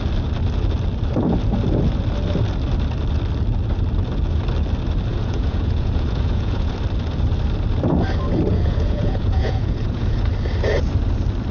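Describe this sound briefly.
Low, steady rumble of a long freight train of loaded trash container cars rolling past, heard from inside a car.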